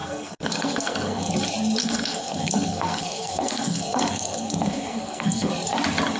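Raisins sizzling and crackling in hot ghee in a pan while being stirred with a wooden spatula. The sound drops out for an instant just under half a second in.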